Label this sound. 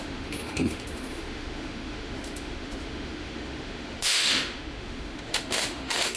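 rifle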